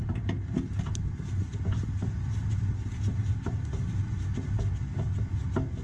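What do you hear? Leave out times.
Steady low machine hum, with a few light metallic clicks and taps as a screwdriver works the screws of a furnace's high-limit switch.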